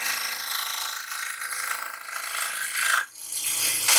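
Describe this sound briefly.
Homemade metal-framed scroll saw running, its reciprocating blade making a steady rattling buzz as it cuts a piece of printed cardboard.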